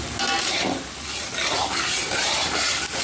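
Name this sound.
frying onions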